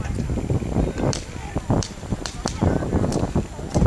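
Irregular sharp clicks and taps of the sled's hand-held ice poles striking the river ice, over a low steady rumble.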